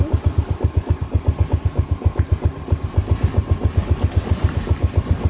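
Motorcycle engine idling close by, a steady low putt-putt of about nine even beats a second.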